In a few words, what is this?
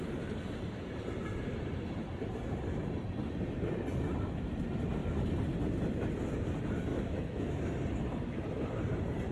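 freight train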